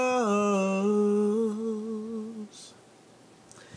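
A man's unaccompanied voice holding the last note of a sung line. The note drops a step, then holds with a slight wavering and fades away after about two and a half seconds.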